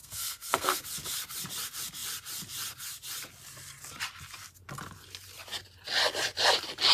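Paper being rubbed by hand: a quick, even run of dry rubbing strokes over a strip of cardstock. After a quieter spell, a few more scraping strokes come along a paper edge near the end.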